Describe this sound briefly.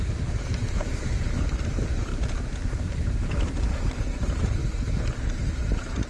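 Wind buffeting the microphone during a fast mountain-bike descent, over a steady low rumble with scattered clicks and rattles.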